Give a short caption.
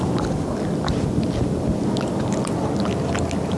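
A small dog chewing a stick treat.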